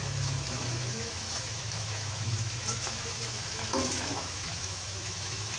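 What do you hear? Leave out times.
Oil sizzling steadily as chicken and grated galangal deep-fry in a stainless steel wok. A metal ladle stirs through the oil and knocks against the pan a few times.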